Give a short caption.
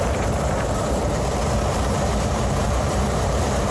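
Trane 90-ton rooftop unit running, its compressors and fans making a loud, steady hum and rush of air; the unit is operating normally.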